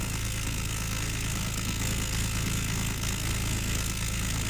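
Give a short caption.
Tractor engine running steadily.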